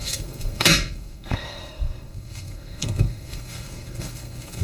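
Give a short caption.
Paper towel rustling as it is wiped over a towel-covered stovetop.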